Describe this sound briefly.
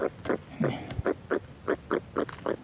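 Small giant trevally grunting while held out of the water.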